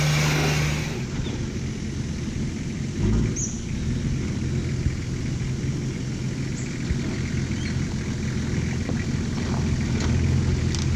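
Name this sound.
4WD engine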